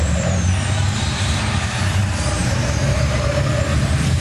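A pack of race trucks' turbo-diesel engines running loud together as they go through a corner, a heavy steady drone with thin high whistles gliding up and down above it.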